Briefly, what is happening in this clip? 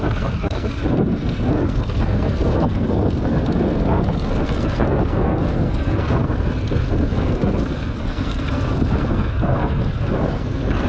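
Mountain bike rolling over dry dirt singletrack heard from a camera on the bike: steady wind rumble on the microphone with tyre crunch and the bike rattling over bumps.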